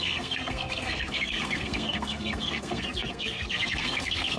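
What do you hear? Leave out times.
A flock of chicks peeping without pause, many high cheeps overlapping, while being fed.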